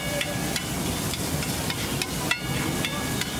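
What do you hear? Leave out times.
Egg and masala mixture sizzling on a flat iron griddle, with a metal spatula scraping and tapping against the griddle as it is chopped and spread.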